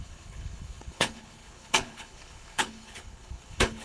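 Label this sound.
knock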